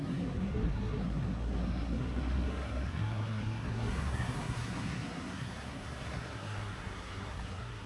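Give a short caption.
Steady rumble of road traffic, swelling and easing with passing vehicles.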